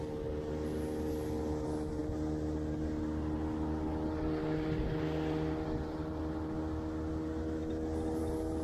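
Small outboard motor running steadily at speed, pushing an inflatable boat loaded with four people. The engine holds an even, constant pitch.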